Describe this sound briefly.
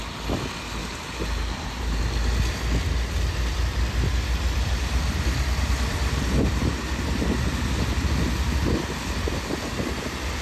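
Diesel engine of a 2000 Mack CH613 tandem-axle tanker truck running as the truck drives past.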